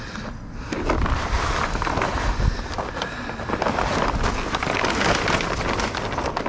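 Heavy polyethylene tarp being unfolded and shaken out by hand, its plastic crackling and rustling in irregular bursts, with wind rumbling on the microphone.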